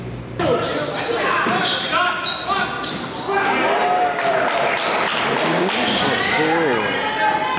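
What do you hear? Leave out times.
Basketball being dribbled and bouncing on a hardwood gym floor, with sneakers squeaking and players' and spectators' voices echoing in the gym.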